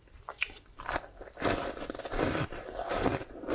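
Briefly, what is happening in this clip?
Purple-flavoured frozen ice being bitten and chewed, a steady run of many sharp, rapid crunches as the frosty, powdery ice breaks up in the mouth.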